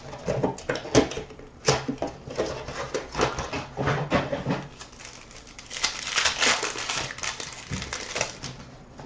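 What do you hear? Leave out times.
A cardboard hobby box of hockey cards being opened and its packs handled, with scattered taps and rustles.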